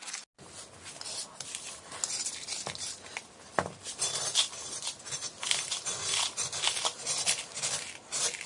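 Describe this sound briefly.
Knife blade scraping the surface of a large block of natural chalk in many quick rasping strokes, shaving off the powdery outer crust.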